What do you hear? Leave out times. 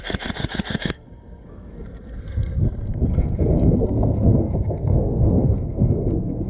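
Airsoft electric rifle firing at close range.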